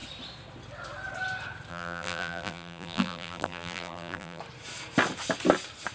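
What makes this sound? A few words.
chicken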